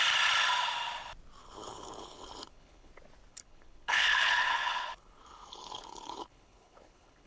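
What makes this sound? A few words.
slurping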